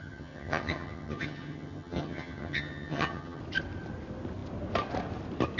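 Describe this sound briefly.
Badminton rally: a quick run of sharp racket-on-shuttlecock hits, with footfalls and short squeaks of court shoes on the mat between them.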